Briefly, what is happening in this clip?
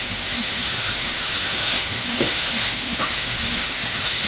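Chopped amaranth (cheera) leaves with crushed coconut sizzling softly in a frying pan while being stirred with a spatula, with a few faint taps of the spatula against the pan.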